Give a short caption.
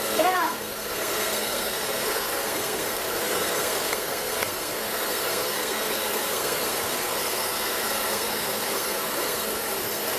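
Handheld hair dryer running steadily, a continuous rush of blowing air.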